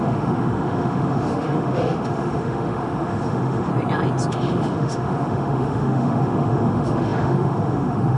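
Steady road and engine noise heard inside a moving car's cabin, even and unbroken throughout.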